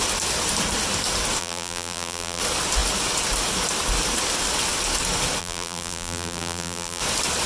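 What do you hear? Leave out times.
Rainstorm pouring steadily on a lawn and a wooden deck, with occasional sharp ticks of drops striking nearby surfaces.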